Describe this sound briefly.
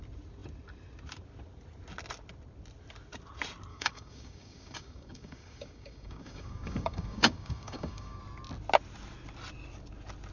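Plastic retail packaging being handled and cut open with a knife.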